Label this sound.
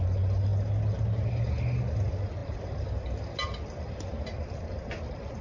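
car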